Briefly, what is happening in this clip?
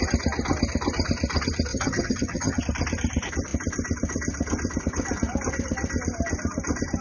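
An engine running at idle, with a fast, even pulse throughout.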